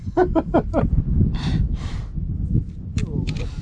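A man laughing: a quick run of laughs in the first second, then breathier laughter. A steady low rumble runs underneath.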